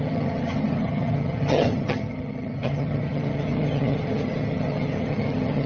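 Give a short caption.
Hydraulic rag baler's power unit, an electric motor driving a hydraulic pump, running with a steady hum.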